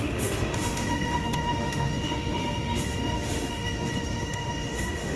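An approaching suburban electric train: a steady low rumble with a thin, steady high whine over it.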